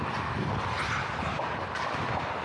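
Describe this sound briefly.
Ice hockey skate blades carving and scraping across the ice, heard close up from a player.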